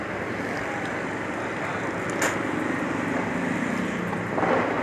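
Steady rushing background noise with one sharp click about two and a half seconds in.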